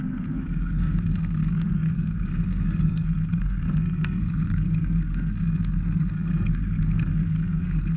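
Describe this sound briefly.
Mountain bike rolling fast on an asphalt road: a steady hum from the tyres on the tarmac, its pitch shifting a little with speed, over a low rumble of wind on the action camera's microphone.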